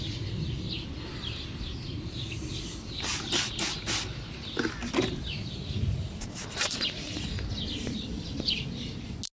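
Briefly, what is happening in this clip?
Hand trigger spray bottle squirting lemon juice onto slugs in repeated quick bursts, several squirts at a time, amid the rattle of plastic seedling trays. Birds chirp in the background.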